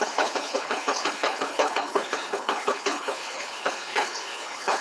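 Mower deck spindle pulley being rocked and turned by hand, knocking and clicking rapidly, about four knocks a second, then a few sparser ones with one louder knock near the end. The knocking comes from a lot of play in the pulley, which the owner puts down to the blade underneath having come loose.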